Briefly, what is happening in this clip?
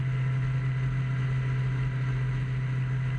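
Vehicle engine running steadily at cruising speed on a highway, a constant low drone with road and wind noise.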